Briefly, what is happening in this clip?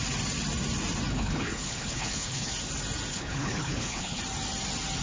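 Veneer sanding machine running: a steady, loud rushing hiss, with a brighter, sharper hiss that swells and fades again several times.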